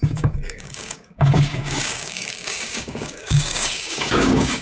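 Hands handling plastic card holders and packaging: irregular rustling and crinkling, with louder crinkles about one and a half seconds in and again near the end.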